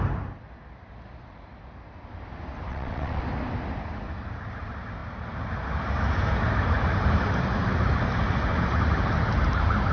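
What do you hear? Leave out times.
Ambulance siren sounding in a fast warble.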